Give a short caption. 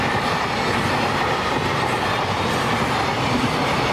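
A level-crossing bell rings in steady repeated dings.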